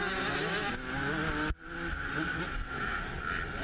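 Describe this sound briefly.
Yamaha YZ125's two-stroke single-cylinder engine being ridden hard, its pitch rising and falling continually as the rider works the throttle and gears.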